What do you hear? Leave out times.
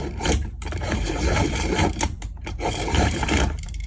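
A Brutfuner coloured pencil being sharpened in a pencil sharpener: scraping, grinding shaving noise in several bursts with short breaks and a few clicks. The pencil came from the factory unsharpened.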